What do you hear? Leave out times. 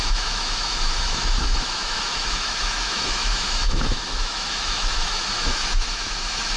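Small mountain creek rushing over rocks in white-water cascades, a steady rush of water, with low rumbling buffets of wind on the microphone and a few thumps.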